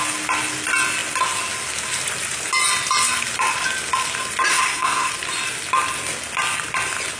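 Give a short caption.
Beaten eggs frying in hot oil in a metal wok over chopped onions and green chilies, a steady sizzle. Frequent sharp clicks and scrapes come irregularly throughout, as a utensil stirs against the pan.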